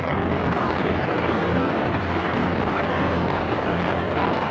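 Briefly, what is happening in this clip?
Cessna Skylane's piston engine and propeller running steadily in flight, a constant low drone under a loud, even rush of wind.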